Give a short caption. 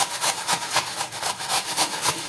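Fresh coconut flesh grated on a metal grater resting on a wooden board.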